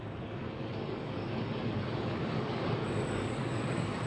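DB class 294 diesel-hydraulic shunting locomotive hauling a freight train past at close range, its engine and rolling wheels growing steadily louder as it passes. A thin high squeal from the wheels on the rails sets in about three seconds in.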